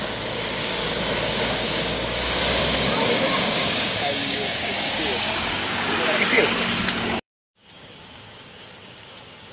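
Small car driving through floodwater: a steady rush of water spray and tyre noise over the engine's low hum. It cuts off abruptly about seven and a half seconds in, leaving a much quieter stretch with a faint, high, regular ticking.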